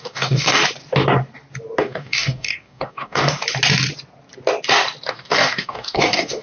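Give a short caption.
A hockey card pack's wrapper being torn open and crinkled in the hands, with the cards rustling as they are handled: a run of irregular crackles and rustles.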